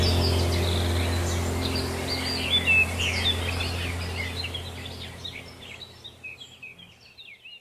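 Background soundtrack of a low steady hum with bird chirps over it, fading out to silence about five and a half seconds in.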